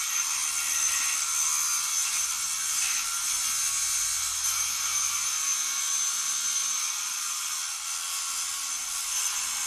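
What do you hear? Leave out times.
Angle grinder cutting into a metal light pole: a steady high-pitched whine over a grinding hiss that runs without a break.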